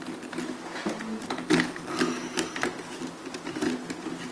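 Hard plastic parts of a toy lightsaber clicking and rattling as the blade is twisted and pushed onto the hilt: irregular small clicks, with a sharper knock a little over a second in.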